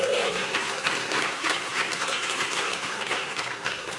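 Audience applauding, the clapping fading gradually toward the end.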